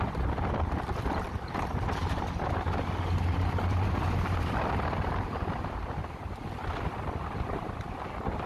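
Wind buffeting the microphone on a moving motorcycle, a gusty rushing rumble. A low hum swells in the middle and fades.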